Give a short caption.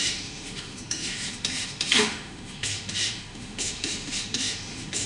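Steel painting knife scraping and tapping on a palette, mixing oil paint.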